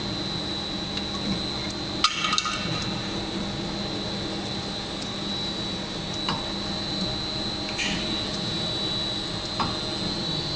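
Steady hum of running machinery with a high whine, broken by a few light metallic clinks and knocks, a short cluster of them about two and a half seconds in and single ones later.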